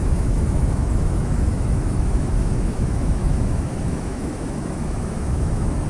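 Steady low rumble of outdoor city noise, with no distinct events standing out.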